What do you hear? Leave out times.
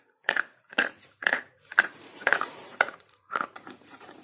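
Slate pencils being bitten and chewed.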